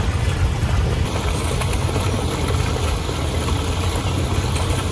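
Steady low rumble of outdoor background noise, with a faint hiss above it and no distinct event standing out.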